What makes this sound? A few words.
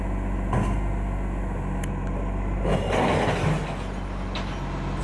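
garbage truck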